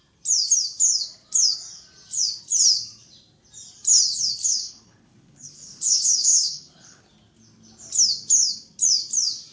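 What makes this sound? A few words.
white-eye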